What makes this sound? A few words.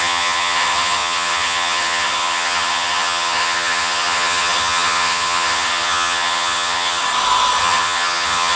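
electric motor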